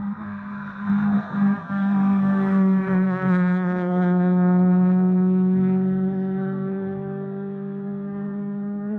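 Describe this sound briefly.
Rally car engines at full throttle. First a Ford Fiesta rally car accelerates hard with three quick upshifts, its pitch climbing and dropping back each time.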